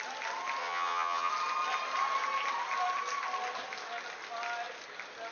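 Crowd applauding, with voices calling out over the clapping. The sound swells about half a second in and fades toward the end.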